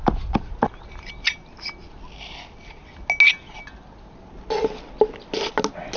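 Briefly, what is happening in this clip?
Pestle pounding garlic in a small steel mortar.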